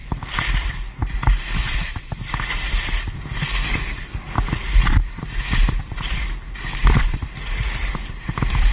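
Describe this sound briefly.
Skis scraping and swishing over bumpy, chopped-up snow on a steep mogul run, with frequent irregular knocks as the skis hit the bumps and a low wind rumble on the body-mounted camera's microphone.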